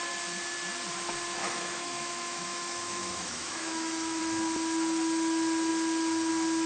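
Truck tyre changer's motor running steadily with a hum over a hiss; the hum deepens slightly and grows louder about three and a half seconds in as the machine works the tyre.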